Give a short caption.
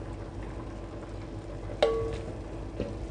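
A ladle scooping boiled beef and cow skin out of hot stock in an enamelled pot, the liquid faintly sizzling and stirring.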